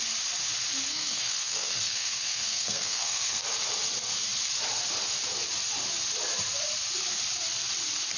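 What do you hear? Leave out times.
Diced carrot and onion sizzling in hot oil in a pan, a steady hiss, while a spatula stirs and scrapes them at intervals: the vegetables are being sautéed.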